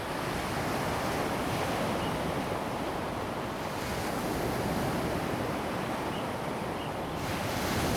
南灣, Hengchun Township - At the beach
At the beach, Sound of the waves, Birds sound
Zoom H2n MS+XY